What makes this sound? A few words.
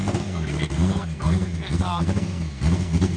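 engine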